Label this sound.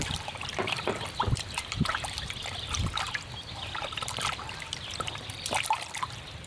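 water splashing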